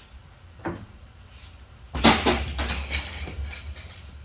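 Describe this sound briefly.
Hand tools at work on a motorcycle: scattered clanks and knocks.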